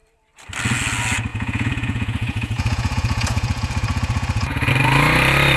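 Honda CG 125's single-cylinder four-stroke engine running with an even, rapid beat. About four and a half seconds in it gets louder and a whine joins in as the rear wheel spins the pulley of a tubewell water pump.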